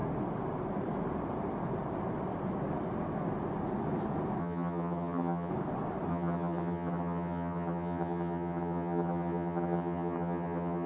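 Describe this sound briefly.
Steady cabin noise of a Boeing 777-200 at cruise, heard in the rear cabin: an even rush of airflow and engine noise, mostly low and middle in pitch, unchanging throughout.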